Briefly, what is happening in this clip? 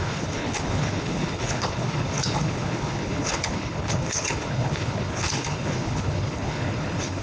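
Scissors snipping dried red chillies into a bowl.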